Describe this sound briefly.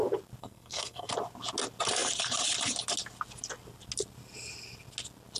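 A person chewing and crunching KFC food close to the microphone.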